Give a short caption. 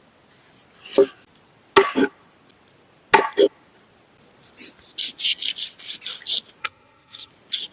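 A blade chopping on wood.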